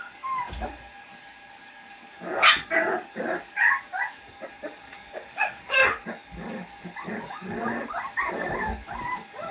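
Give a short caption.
Litter of Australian Shepherd–Hanging Tree cross puppies whimpering and yipping.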